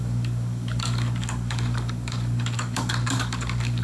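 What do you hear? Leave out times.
Typing on a computer keyboard: irregular runs of key clicks with short pauses.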